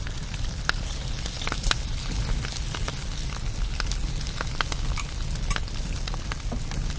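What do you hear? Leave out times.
Wood fire crackling: irregular sharp pops and snaps scattered over a steady low rumble.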